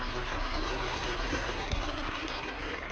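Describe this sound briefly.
Metal lathe running.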